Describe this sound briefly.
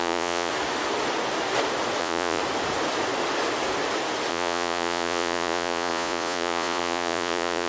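River whitewater rushing and churning steadily through a play hole, an unbroken rushing noise.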